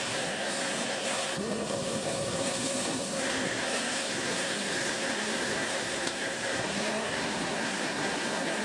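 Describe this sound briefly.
Hot oil bubbling in a wok as pork pieces deep-fry and a wire strainer stirs them, over a steady low hum.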